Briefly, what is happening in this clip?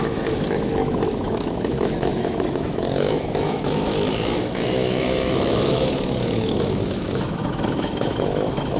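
Two-stroke motocross bike engine running close to the camera, revving up and down.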